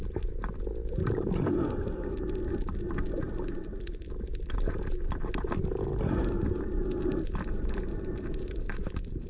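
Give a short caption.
Muffled underwater sound heard through a camera's waterproof housing: a steady low rumble of water.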